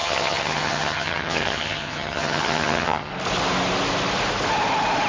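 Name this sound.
machine gun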